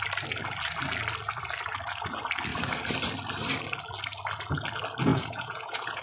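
Goat caldereta stew at a hard boil over a strong flame: steady bubbling and spluttering in the pot, with a brief hiss about two and a half seconds in.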